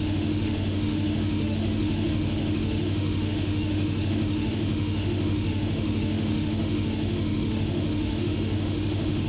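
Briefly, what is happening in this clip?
Boat engine running steadily with a constant low hum, over a hiss of water rushing past the hull.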